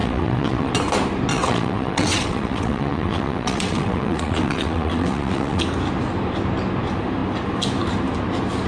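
A metal spoon scraping and clinking against a stainless steel bowl of rice in a few short strokes, over a steady low hum.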